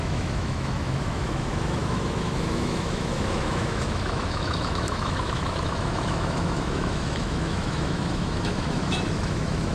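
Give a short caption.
Steady noise of a motor vehicle being ridden along city streets, its engine running without a break.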